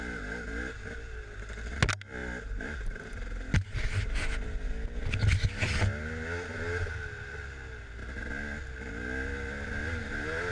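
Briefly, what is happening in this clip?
Dirt bike engine revving up and down over and over as it is ridden along a rough trail.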